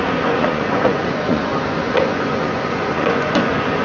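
A few short clicks and knocks of a MIG welding torch's connector being pushed and turned into the welder's front torch socket, over a steady background hum.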